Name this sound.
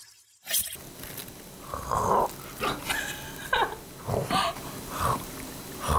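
chewing food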